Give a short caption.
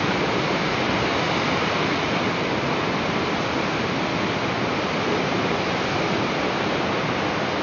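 Ocean surf, a steady, even rushing roar with no breaks or separate crashes.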